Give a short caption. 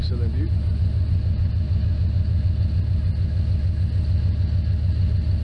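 Steady low rumble of a vehicle driving along a dirt road, heard from on board, with no change in pace.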